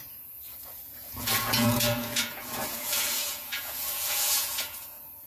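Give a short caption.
Baby rhino's body bumping and rubbing against the phone.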